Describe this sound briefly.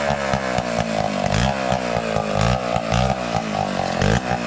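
Chainsaw engine cutting a dead coconut palm trunk.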